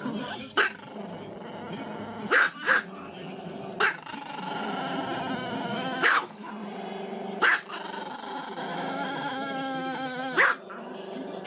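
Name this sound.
dog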